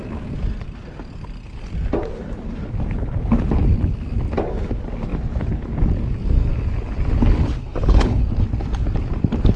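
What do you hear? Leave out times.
Enduro mountain bike ridden fast down a forest singletrack. Tyres roll over packed dirt and dry leaves with a steady rumble, wind rushes over the microphone, and the bike clatters and knocks over bumps and roots.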